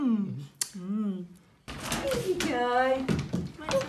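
A woman's voice making wordless sounds: two short vocal sounds with bending pitch, then, after a sudden change in the background, a longer drawn-out one.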